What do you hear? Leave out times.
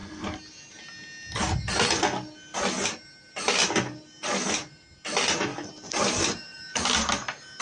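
Model glider's wing servos driving the ailerons and flaps back and forth.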